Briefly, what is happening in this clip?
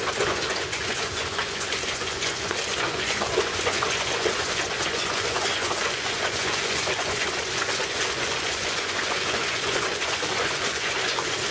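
A hailstorm's rain and hail pelting down steadily, a dense, even hiss packed with countless small ticks of hits.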